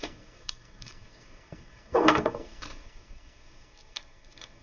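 Small scissors trimming a thin replacement flex cable strip: light clicks, and a short snipping scrape about two seconds in, with a faint steady hum underneath.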